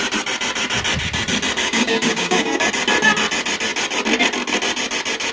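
Ghost-hunting spirit box: a radio scanning rapidly through stations, played through a small external speaker. It sweeps as an evenly chopped burst of static many times a second, with snatches of radio stations caught in passing.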